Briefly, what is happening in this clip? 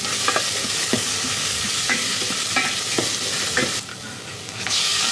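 Garlic and onion sizzling in hot oil in a stainless steel pot while a spatula stirs them.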